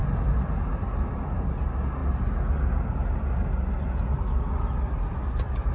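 Steady low rumble of a car driving, heard from inside the cabin: engine and road noise.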